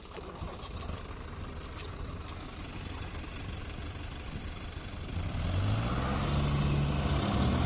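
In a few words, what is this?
tractor engine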